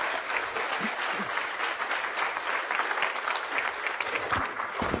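Audience applauding, a steady clatter of many hands clapping that begins to fade near the end.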